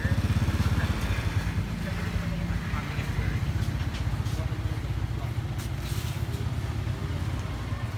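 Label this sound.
street traffic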